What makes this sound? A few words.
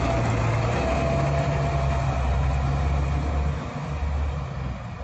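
fire engine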